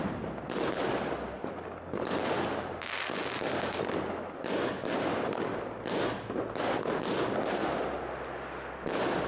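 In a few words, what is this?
fireworks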